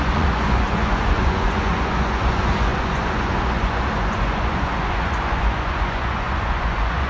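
Steady outdoor background rumble and hiss, heaviest at the low end, with no distinct event standing out.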